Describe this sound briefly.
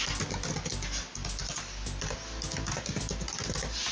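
Typing on a computer keyboard: a quick, irregular run of key clicks as an email address is entered.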